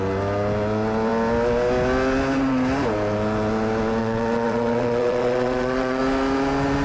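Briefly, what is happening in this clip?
Rieju RS3 NKD's 50cc two-stroke engine pulling up through the gears.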